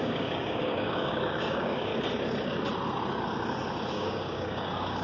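Diesel semi truck engine running steadily, a low even drone.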